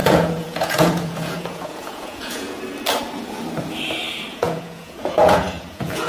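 Hard plastic clicks and knocks from handling a toy bubble gun and fitting its battery pack into the handle, about seven sharp knocks spread through, the loudest a little past four and a half seconds in.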